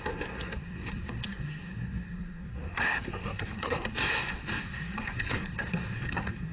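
Clicks and knocks of hard plastic as a juicer's clear plastic cover is seated on its housing and the side locking clips are handled, the two loudest about three and four seconds in.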